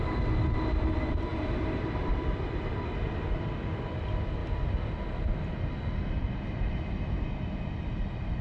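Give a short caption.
An ICE 1 (Class 401) high-speed train rolls past at low speed.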